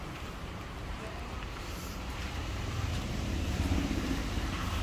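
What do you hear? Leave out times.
Road traffic going by.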